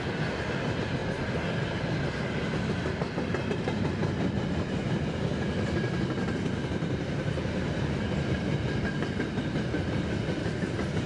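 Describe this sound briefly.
Freight train's gondola wagons and tank cars rolling past: a steady, loud rumble of steel wheels on the rails that does not let up.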